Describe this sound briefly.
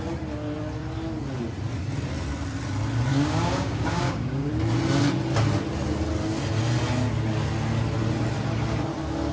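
Six-cylinder demolition derby cars' engines revving hard, their pitch rising and falling.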